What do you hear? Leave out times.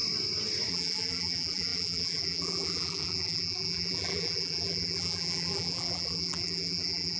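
Crickets chirring at night in one steady, unbroken high-pitched drone, with a faint low hum beneath.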